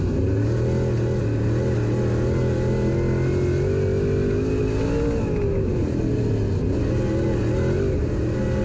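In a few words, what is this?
race car engine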